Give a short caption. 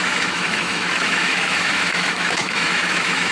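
Carousel CD changer mechanism of an RCA RS2664 compact stereo cycling through its disc trays to find a disc. A small motor whirs steadily over a low hum, with short plastic clicks scattered throughout as the trays shift.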